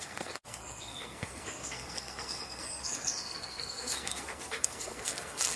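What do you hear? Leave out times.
A yellow Labrador panting as it carries a stick. After an abrupt cut, footsteps crunch on leaf litter while small birds sing high, thin whistled phrases.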